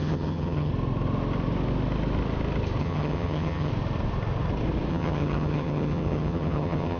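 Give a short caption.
A motor vehicle running steadily on the move, its engine and road noise forming a continuous low rumble.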